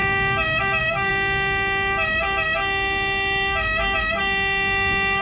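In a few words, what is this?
siren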